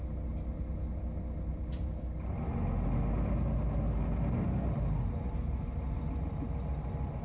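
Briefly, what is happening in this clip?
Solaris Urbino 18 articulated bus heard from inside the passenger cabin: engine and drivetrain running.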